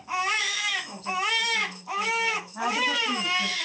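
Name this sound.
baby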